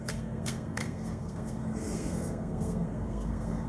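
A deck of tarot cards being shuffled and handled by hand: a few light flicks of cards in the first second or so, then a soft rustle of cards.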